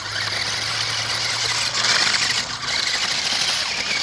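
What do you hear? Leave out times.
Spin Master All-Terrain Batmobile RC monster truck's electric motors whining steadily as it drives through shallow puddles and slush, swelling louder a couple of times as it speeds up.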